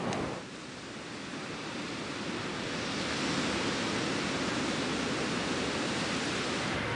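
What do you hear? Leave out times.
Ocean waves breaking and washing in, a steady rushing surf noise.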